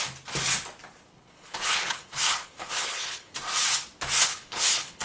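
Sandpaper rubbed by hand back and forth over the plastic body of a Nerf Alphahawk blaster, a run of scratchy strokes about two a second, with a short pause about half a second in. The plastic is being scuffed to get it ready for paint.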